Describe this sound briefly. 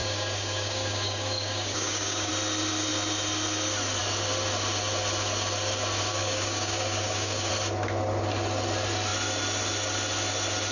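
Mini lathe running under power, its tool cutting a steel workpiece as it turns a Morse 2 taper.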